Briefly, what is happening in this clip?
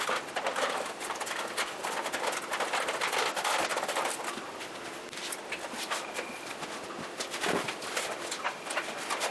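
Handling noise from foam RC model airplane parts being fitted together: rustling and rubbing, with scattered light clicks and taps of plastic and foam.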